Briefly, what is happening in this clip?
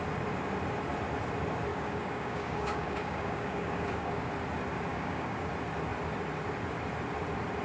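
Running noise inside the cab of a class 139 electric locomotive: a steady rumble with a motor and gear whine that slowly falls in pitch as the train slows.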